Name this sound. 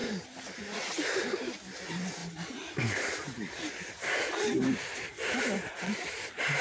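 breathing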